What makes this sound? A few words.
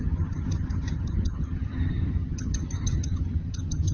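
marker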